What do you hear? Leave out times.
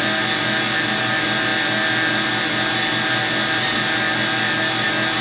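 Electric stand mixer running steadily, its motor humming with a constant whine as it beats cake batter in a stainless steel bowl.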